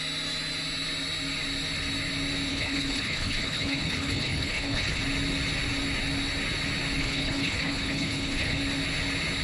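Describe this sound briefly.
10-inch FPV drone's brushless motors and propellers running in flight, a steady high whine over a lower hum and rushing noise.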